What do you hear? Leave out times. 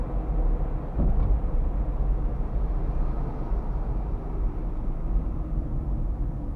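Car engine and road rumble heard from inside the cabin as the car pulls away and accelerates.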